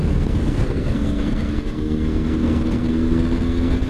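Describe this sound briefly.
BMW R1250 GS boxer-twin engine heard from the rider's seat while riding, rising in pitch as it accelerates several times, with steadier stretches in between, over a constant rush of wind.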